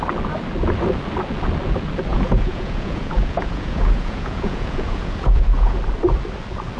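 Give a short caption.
Water splashing and lapping against the hull of a small outrigger racing boat, with its outboard engine not running. Wind buffets the microphone in low gusts.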